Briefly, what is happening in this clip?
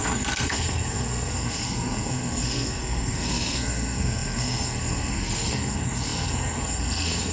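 Crickets chirping steadily, with a few sharp plastic clicks as a spark plug wire is fitted into its plastic routing channel and pushed onto the ignition coil pack.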